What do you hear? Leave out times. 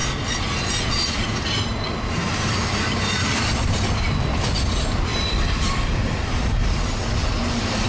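Train rolling past with its steel wheels squealing on curved track. Several high, held screeches come and go over a steady low rumble, with scattered clanks from the cars.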